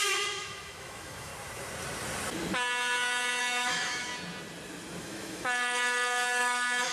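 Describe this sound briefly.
Steam whistle of the ČSD class 464.2 steam locomotive 464.202 sounding four blasts as it departs.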